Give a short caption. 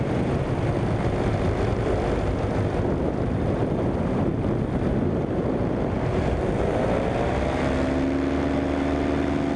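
Paramotor engine and propeller running steadily at cruise.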